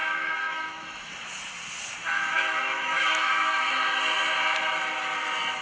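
Train horn blowing: one blast ends about a second in. After a short gap filled with the train's running noise, a second long blast starts about two seconds in and holds for over three seconds.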